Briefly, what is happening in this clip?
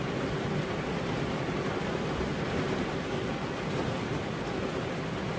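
Heavy rain falling steadily, a dense, even rush of noise.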